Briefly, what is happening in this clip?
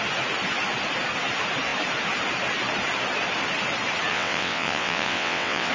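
A steady, even hiss of noise with no change and no distinct events.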